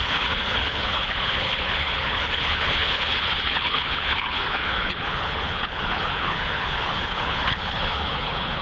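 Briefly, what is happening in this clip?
Freight train of container and tank cars rolling past, a steady loud rumble of wheels on rail with a constant high hiss over it.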